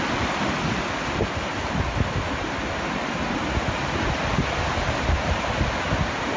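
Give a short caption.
Surf washing up on a sandy beach, steady and even, with wind buffeting the microphone in low rumbling gusts.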